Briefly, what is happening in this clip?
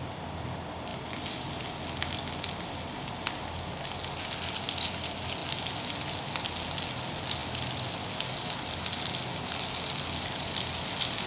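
Coated chicken mid-wings frying in shallow oil in a pan: a steady crackling sizzle that grows louder.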